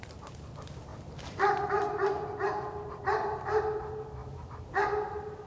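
An animal calling: three short bouts of repeated pitched cries on a fairly steady note, one bout roughly every second and a half or so.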